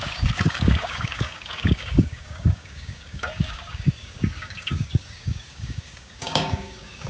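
Cooking oil poured from a stainless-steel bowl into a large wok, splashing in an uneven stream that stops about five and a half seconds in.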